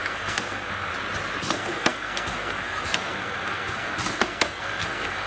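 Chubby gorilla bottle filling, plugging and capping machine running: a steady mechanical whirr with irregular sharp clicks and knocks from its moving parts.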